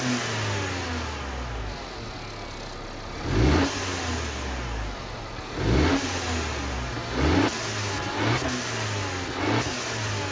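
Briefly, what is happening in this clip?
2014 Mercedes-Benz CLA 250's turbocharged 2.0-litre four-cylinder, fitted with a TurboKits diverter valve spacer, revved in about a dozen quick blips that climb and fall back to idle. Each blip ends in a short rush of air from the diverter valve as the throttle shuts, the sound the spacer is fitted to bring out.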